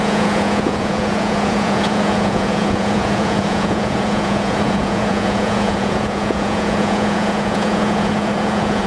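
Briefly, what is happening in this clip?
Car engine and road noise while driving slowly through town streets.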